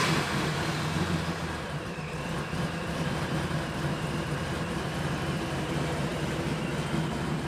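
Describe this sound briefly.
Supercharged V8 of a burnout Chevelle idling steadily while its power steering system is topped up with fluid.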